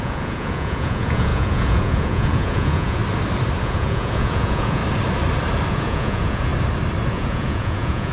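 Steady wind rumbling on the microphone over the wash of ocean surf, with no distinct events.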